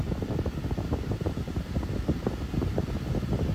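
Steady rushing of a car's air-conditioning blower inside the cabin, with scattered soft knocks and rustles.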